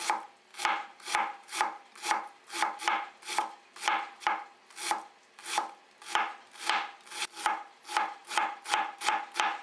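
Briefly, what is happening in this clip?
Chef's knife finely shredding cabbage on a plastic cutting board.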